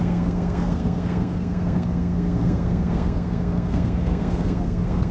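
JNR 113 series electric train running at speed, heard from inside the passenger car: a steady rumble of wheels on rail with the MT54 traction motors humming at one constant low pitch.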